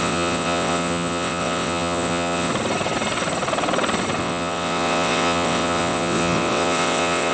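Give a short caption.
Aérospatiale Gazelle helicopter's Turbomeca Astazou turboshaft running with a steady high-pitched turbine whine over the noise of the turning rotor.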